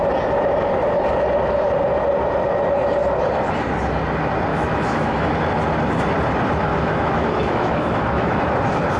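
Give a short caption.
Inside the carriage of an MTR MLR (Metro-Cammell) electric multiple unit running at speed: a steady, loud rumble of wheels on rail and running noise.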